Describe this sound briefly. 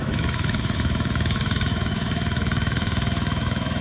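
Single-cylinder diesel engines of two-wheel walking tractors running steadily under load as they haul trailers through deep rice-field mud, with a fast, even chugging.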